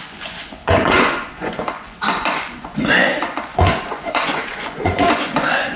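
Scattered metallic clinks and knocks from a Jaguar E-Type gearbox being worked by hand and with a tool as it is lined up to slide onto the engine's bellhousing, the sharpest about half a second in and near the end.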